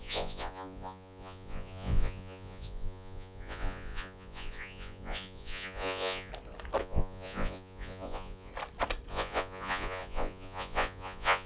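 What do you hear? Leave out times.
Close-miked biting and chewing of a grilled kielbasa sausage, with many crisp snapping clicks from the casing and wet mouth sounds.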